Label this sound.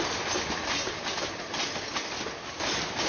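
freight train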